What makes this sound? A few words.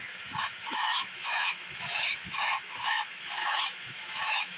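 drill press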